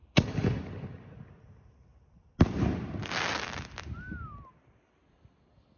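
A 4-inch T-Sky YourTube canister shell: the lift charge fires from the mortar tube with a sharp bang, then about two seconds later the shell breaks overhead with a second loud bang, followed by about two seconds of crackling from its stars that stops suddenly.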